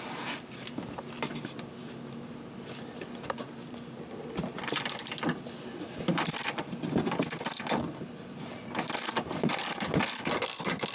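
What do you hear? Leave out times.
Socket ratchet clicking in quick runs as the 15 mm upper shock-mount bolt is backed out, with quieter pauses between runs.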